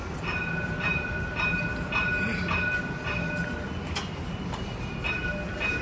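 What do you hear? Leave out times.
Electric tram running along its track.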